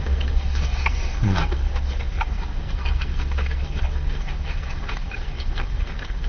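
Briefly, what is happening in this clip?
People chewing and biting into fried chicken nuggets and a chicken sandwich, with scattered small crunches and mouth clicks over a steady low rumble.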